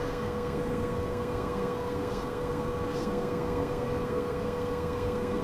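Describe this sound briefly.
A steady hum and hiss with a constant tone, and a few faint ticks.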